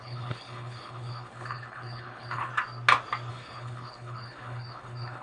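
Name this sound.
cricket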